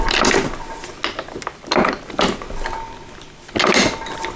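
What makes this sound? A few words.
rolling mill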